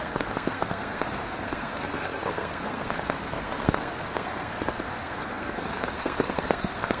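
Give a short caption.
Heavy rain falling steadily, splashing on the surface of a flooded pond.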